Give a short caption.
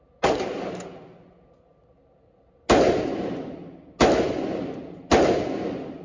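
Five single shots from a Mk18-style short-barrelled AR-15 rifle, each sharp report trailing off in the echo of an indoor range.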